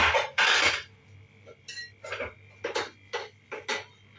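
Plastic parts of a small makeup mirror being fitted together by hand: two loud scrapes in the first second, then a string of about six short clicks and creaks.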